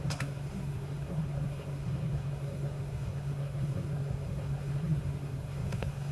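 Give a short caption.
A few faint, scattered computer keyboard clicks over a steady low hum.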